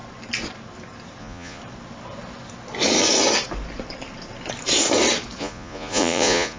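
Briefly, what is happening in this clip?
Close-miked eating: chewing and biting on spicy tteokbokki mixed with fried chicken.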